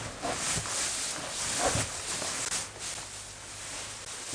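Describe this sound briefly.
Irregular rustling and scuffing in straw, soft noisy strokes following one another unevenly.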